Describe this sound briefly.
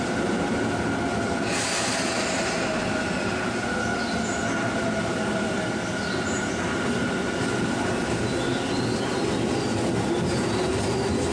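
A Tobu 10030 series electric commuter train with field-chopper control pulls away from the platform and accelerates.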